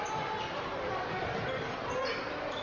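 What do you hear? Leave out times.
Live basketball game sound in an arena: a ball bouncing on the hardwood court over a steady crowd murmur and scattered voices, with a few short, high squeaks.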